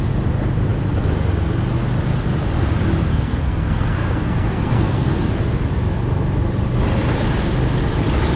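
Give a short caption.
Steady street traffic noise from motor vehicles, with a low rumble throughout and a few louder swells as vehicles pass.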